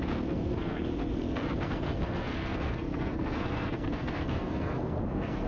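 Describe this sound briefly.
KTM dirt bike engine running under way, its pitch rising and falling with the throttle.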